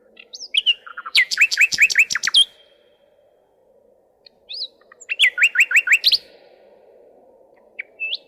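Common nightingale singing three strophes. The first two are quick runs of rapidly repeated whistled notes, each note sliding down in pitch. Near the end a third strophe begins: a slower, even series of repeated piping notes at one pitch, about two or three a second.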